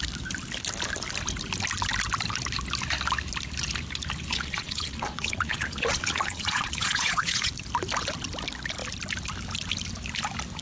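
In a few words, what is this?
fish splashing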